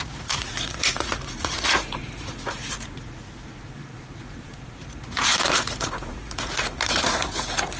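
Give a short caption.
Small safety scissors snipping into a sheet of printer paper, with the paper rustling and crinkling as it is bent and handled.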